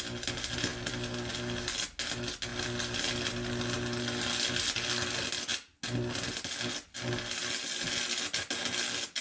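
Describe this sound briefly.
Electric arc welding on a steel porthole frame: a few short arc strikes.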